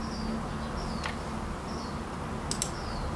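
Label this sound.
computer mouse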